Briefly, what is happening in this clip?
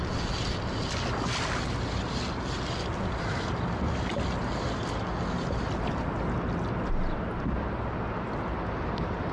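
Steady low rumble of wind on the microphone and water against a kayak.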